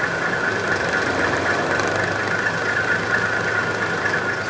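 Vehicle engine running steadily, with a steady high-pitched hum over it.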